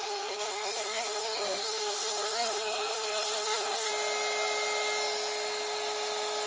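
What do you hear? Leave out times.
Handheld electric heat gun running steadily, a faint rush of blowing air with a constant whine, as it heats wet epoxy resin to make it flow.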